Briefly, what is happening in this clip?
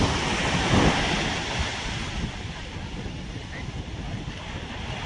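Surf breaking on a sandy beach.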